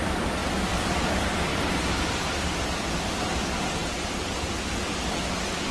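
Hurricane-force wind with driving rain, a steady, loud rushing that does not let up.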